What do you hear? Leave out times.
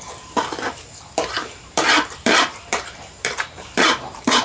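Close-up eating sounds: wet chewing, smacking and slurping of fried noodles, in clusters with short pauses, with an occasional light clink of a fork against the plate.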